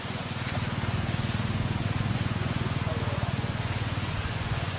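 A vehicle engine running steadily with a low, fast, even throb that builds up over the first second.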